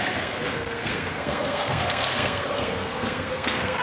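Ice hockey arena sound during play: a steady crowd murmur, with skates scraping and sticks and puck tapping on the ice.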